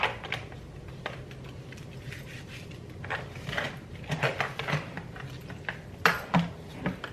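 Hands rubbing a brown-sugar seasoning into raw baby back ribs in a bowl: irregular handling knocks and clicks as the meat is worked and lifted, with bangle bracelets and rings clinking against the bowl and each other.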